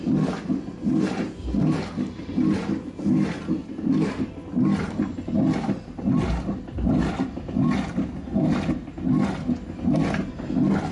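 Electrolux Ecologic LEC12 top-load washing machine agitating a load of clothes: the direct-drive motor swings the agitator back and forth, churning the water and laundry in a rhythmic swish about once every three-quarters of a second.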